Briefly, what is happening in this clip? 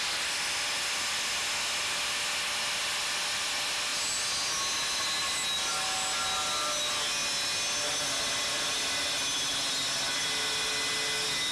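A 4.5-inch angle grinder with a cutoff wheel starts abruptly and cuts through 1/8-inch steel plate with a loud, steady whine.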